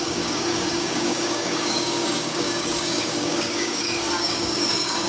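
A large pillar drill press running with a steady hum, its bit being fed down into a workpiece clamped by hand on the table.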